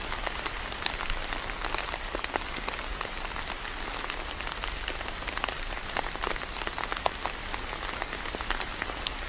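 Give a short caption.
Steady rain falling on leafy trees: an even hiss studded with many small, sharp drop hits.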